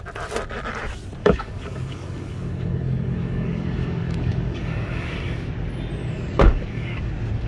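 Plastic seat covers crinkling, then a knock about one and a half seconds in. Near the end comes one loud thud as a Toyota Fortuner's rear door is shut. A low steady hum runs under it.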